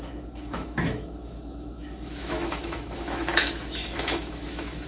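Kitchen dishes and utensils being handled: a sharp clack at the start and another about a second later, then quieter clatter.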